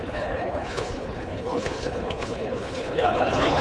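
Voices calling out in a boxing hall, loudest near the end. A few sharp thuds come from the bout in the ring, about four in all.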